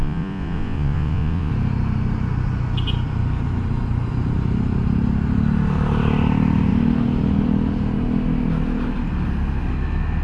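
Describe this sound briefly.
Motorcycle engine and wind rush while riding in traffic, heard through a microphone inside a closed full-face helmet.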